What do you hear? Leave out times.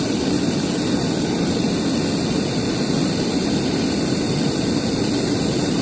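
Gas brazing torch flame burning with a steady rushing noise as a copper refrigerant pipe joint on a refrigerator compressor is brazed.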